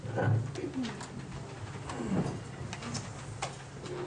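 Chairs creaking as several people sit back down: three falling-pitched squeaks, the loudest about half a second in, then a few light clicks and knocks.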